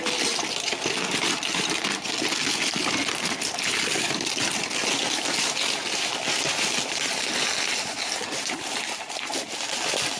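Foil Easter-egg wrapper crinkling and crackling irregularly as it is held and pushed about while a husky noses and licks at the carob egg pieces inside it.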